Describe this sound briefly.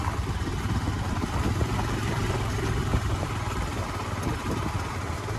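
Royal Enfield Himalayan motorcycle's single-cylinder engine running as the bike is ridden along a rough dirt track.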